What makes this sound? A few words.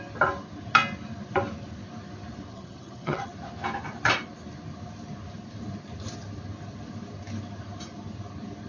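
cookware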